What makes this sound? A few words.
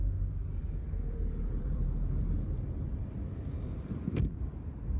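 rumble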